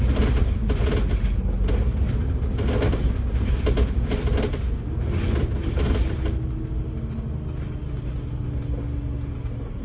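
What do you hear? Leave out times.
A Dennis Enviro500 MMC double-decker bus on the move, heard from inside.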